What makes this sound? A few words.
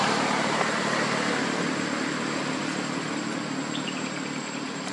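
ambient noise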